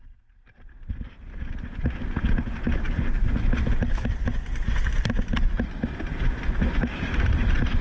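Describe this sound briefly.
Mountain bike riding down a rocky singletrack: tyres rolling over loose stones, the bike's chain and frame rattling, with many sharp knocks from impacts, and wind noise buffeting the camera microphone.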